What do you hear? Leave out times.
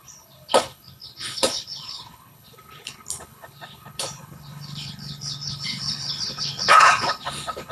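Chickens clucking.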